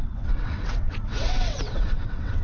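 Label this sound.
RC plane motor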